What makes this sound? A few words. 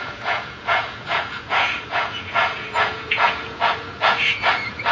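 model locomotive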